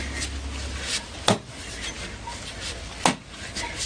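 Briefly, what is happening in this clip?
A camping axe chopping into a bank of earth and roots.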